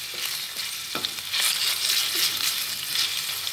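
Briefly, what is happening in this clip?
Minced pork sizzling in hot oil in a stainless steel pan while it is stir-fried to firm the meat.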